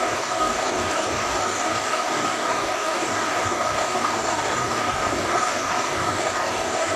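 Steady rush of water from a small waterfall pouring over rocks into a stream pool, with a faint steady high tone running under it.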